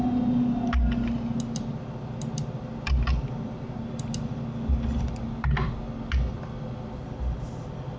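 Scattered computer keyboard keystrokes and mouse clicks, irregular sharp taps with dull low thuds, a second or so apart, while working in 3D software. A faint low hum fades out about a second in.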